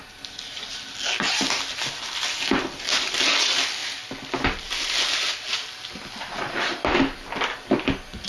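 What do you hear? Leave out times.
Cardboard boxes being handled: a white outer box slid and pulled off a puzzle box, with irregular rustling and scraping and a few sharp knocks against a wooden table, about three in all.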